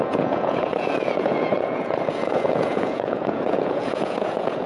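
Many consumer fireworks going off at once: firecrackers and rockets banging without pause in a dense, irregular crackle, with a faint whistle gliding through about half a second in.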